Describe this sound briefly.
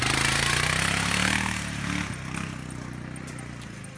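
CFMoto CF625 4x4 ATV's single-cylinder engine pulling away.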